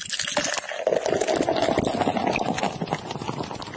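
Beer pouring into a glass: a splashing, bubbling stream that starts suddenly and dies away over the last second or so as the glass fills.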